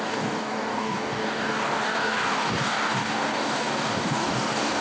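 Vehicle driving along a road: a steady engine hum under tyre and air noise, which swells for a moment about two to three seconds in.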